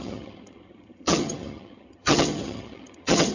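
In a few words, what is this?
gunshot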